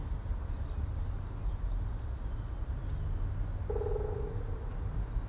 all the mornings of the ... - apr 3 2013 wed